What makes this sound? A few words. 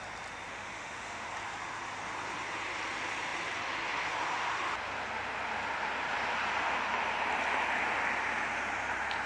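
tram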